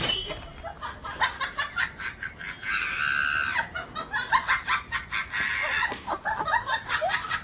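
Chickens and roosters clucking and squawking in quick, repeated calls, with a longer held squawk about two and a half seconds in.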